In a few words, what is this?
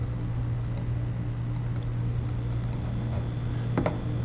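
hum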